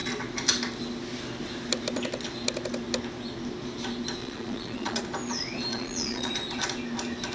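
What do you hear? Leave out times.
Small metal clicks and taps of steel washers being handled and fitted onto the flange bolts of a Benchcrafted end vise, scattered and irregular, over a steady low hum.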